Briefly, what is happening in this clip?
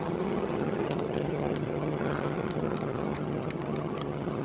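Sailing yacht's inboard engine running steadily under way, a constant hum, with a few faint clicks.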